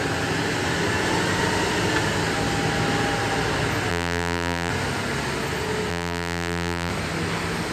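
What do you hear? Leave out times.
Volvo heavy truck's diesel engine working under load, its pitch rising and falling as it hauls a long flatbed semi-trailer around a tight hairpin bend.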